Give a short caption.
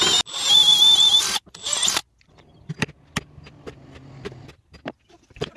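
Harsh scraping with a wavering squeal in three short bursts.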